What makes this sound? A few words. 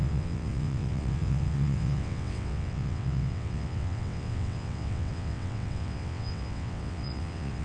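road traffic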